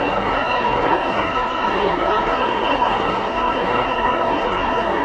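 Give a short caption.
Boeing 707's turbojet engines running with a steady high whine over an even rushing roar, ending abruptly.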